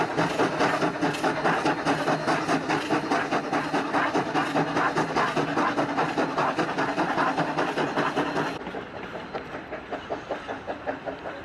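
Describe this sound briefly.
Queensland Railways C17-class 4-8-0 steam locomotive working past with a steady run of rapid exhaust chuffs.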